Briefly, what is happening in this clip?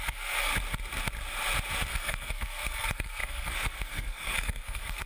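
Soapbox cart coasting fast downhill: a continuous rumble and rattle of its wheels on the asphalt, with wind rushing over the onboard microphone.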